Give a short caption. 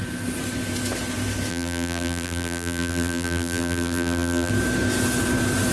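Streetcar of the Hakodate City tram, car 719, running, heard from inside the car.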